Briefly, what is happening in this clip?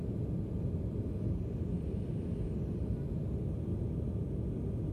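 Steady low roar inside the cabin of a Sukhoi Superjet 100 climbing after takeoff: engine and airflow noise from its two PowerJet SaM146 turbofans, even and unchanging.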